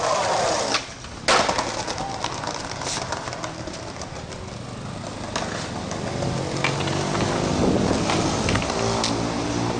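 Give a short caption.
Skateboard wheels rolling over concrete pavement, with several sharp clacks of the board.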